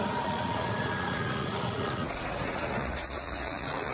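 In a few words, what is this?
excavator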